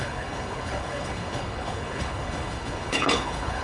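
Chef's knife tapping lightly on a wooden cutting board as basil is chopped, in faint irregular knocks, with one short louder sound a little after three seconds in.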